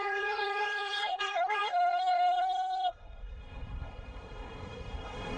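SNCF BB 67400-class diesel locomotive sounding its two-tone horn: two notes held together, broken twice briefly, then a single note that cuts off about two and a half seconds in. The engine and the wheels on the rails then rumble louder as the light engine passes close by.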